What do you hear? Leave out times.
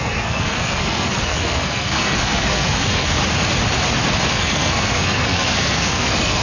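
Flood-swollen waterfall: a heavy, muddy torrent pouring over rocks, making a loud, steady rushing noise.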